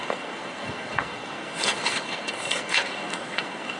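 A few light clicks and taps of the trailer's hitch arm being lined up on the motorcycle's rear axle, the sharpest just before three seconds in, over faint hiss.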